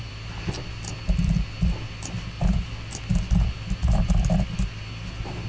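Typing on a computer keyboard: faint, irregular key clicks in short runs.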